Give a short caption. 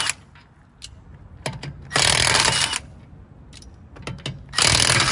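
Cordless impact wrench hammering the lug bolts loose on a BMW's rear wheel.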